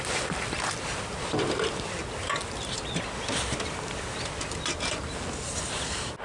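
Footsteps and rustling on rocks and dry reeds, with scattered small clicks and knocks as a person steps down a bank and crouches beside fishing gear.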